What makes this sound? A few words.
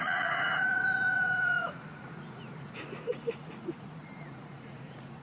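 rooster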